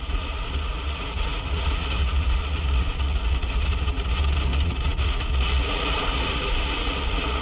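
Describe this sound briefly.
Wind rushing over the microphone while riding a motorbike, a steady low rumble with the bike's engine running underneath, louder in stretches.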